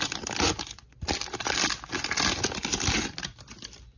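A Pokémon TCG booster pack's foil wrapper being torn open and crinkled by hand, a run of crinkling rips that dies down about three seconds in.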